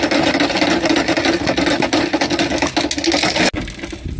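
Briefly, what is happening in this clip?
Scouring pad scrubbing a steel dish in a metal basin: a continuous rasping with many small clicks, opening with a short squeak that rises and falls in pitch.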